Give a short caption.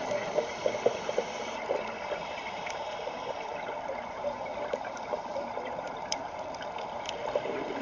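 A scuba diver breathing through a regulator underwater.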